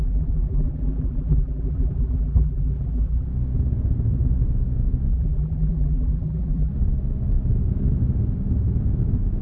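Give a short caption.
Suzuki Hustler kei car driving at steady speed, heard from inside the cabin: an even rumble of engine and road noise with a low engine hum.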